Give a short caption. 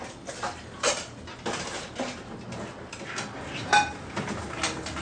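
Blue-and-gold macaw's beak knocking and gnawing on the wooden cabinet molding: irregular sharp clicks and taps.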